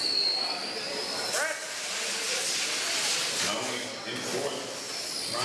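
Electric 1/10-scale RC oval trucks with 21.5-turn brushless motors racing past on carpet. Their high motor whine dips and rises as they pass close, with a rising sweep about one and a half seconds in and a louder rush of noise in the middle.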